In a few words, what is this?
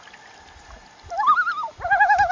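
loon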